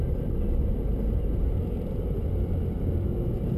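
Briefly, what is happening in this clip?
Steady low rumble of a car's engine and tyres heard inside the cabin as the car drives slowly through snow.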